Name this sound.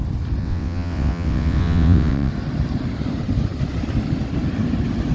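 ocean surf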